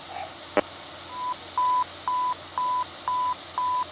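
Fire-dispatch radio alert tone heard over a scanner: a sharp click, then a series of six short, steady single-pitch beeps, about two a second. The tone marks a dispatch announcement about to be broadcast.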